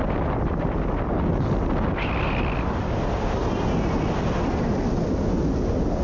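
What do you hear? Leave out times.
Steady wind noise buffeting a first-person camera's microphone during a descent under an open parachute canopy.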